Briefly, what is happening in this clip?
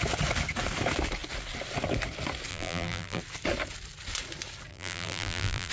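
Bubble-wrap packaging crinkling and rustling in the hands as a replacement power window switch is unwrapped, with many sharp crackles and clicks.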